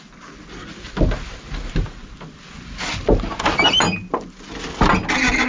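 Old wooden cupboard doors being handled: a series of knocks and thuds, with a brief creaky squeak about four seconds in. Rustling near the end.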